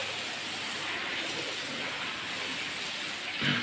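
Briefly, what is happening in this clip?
Water from a hose spraying and splashing steadily onto the shed floor as it is washed clear of cattle dung, an even hiss.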